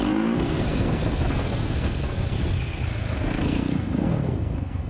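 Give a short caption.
Dirt bike engine under way, climbing in pitch and dropping back several times as it shifts gears.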